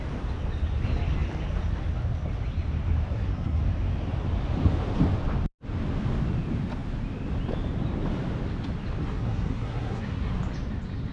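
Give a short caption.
Steady rushing outdoor noise, mostly wind on the microphone.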